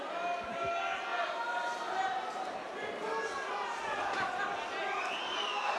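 Crowd of boxing spectators shouting and calling out, many voices overlapping at a fairly steady level.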